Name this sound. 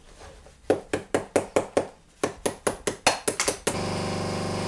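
hammer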